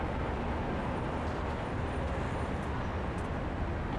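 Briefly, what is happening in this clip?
Steady city street ambience, mostly a low traffic rumble from cars on a busy square.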